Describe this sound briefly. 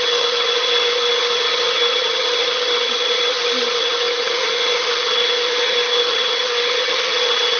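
Vacuum cleaner running steadily with a constant high whine.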